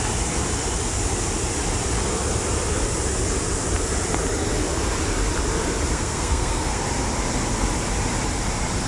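Steady roar of rushing water from Okere Falls, a waterfall on the Kaituna River, heard as an even, unbroken noise.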